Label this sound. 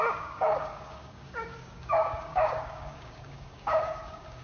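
beagle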